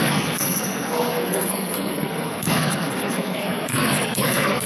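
A basketball bouncing on a gym floor: six sharp bounces at uneven spacing, each one echoing in the gym.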